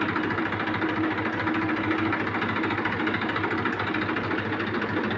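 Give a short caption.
Massey Ferguson 1035 DI tractor's three-cylinder diesel engine idling steadily just after being started.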